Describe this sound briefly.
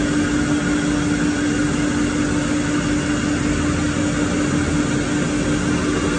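Four-head CNC router running.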